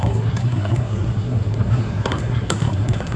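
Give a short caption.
Hot milk tea trickling through a tea strainer into a ceramic mug.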